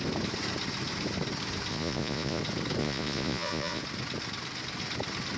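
Mobile crane engines running steadily under load, with one short vehicle horn toot about three and a half seconds in.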